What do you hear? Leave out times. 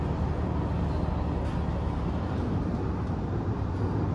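Kairi diesel railcar running along the line: a steady low rumble with a few faint clicks.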